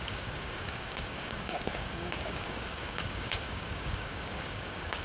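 Wood campfire crackling: a dozen or so sharp pops at irregular intervals over a faint steady hiss.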